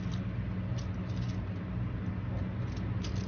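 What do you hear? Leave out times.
Thin paper of a cut index card crackling and rustling in small, irregular ticks as it is slowly unfolded by hand, over a steady low hum.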